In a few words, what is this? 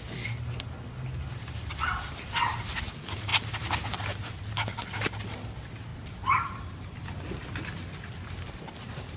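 puppy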